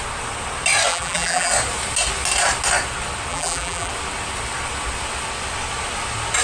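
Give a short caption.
Spatula stirring and scraping a bell pepper, black fungus and sliced pork stir-fry in a wok.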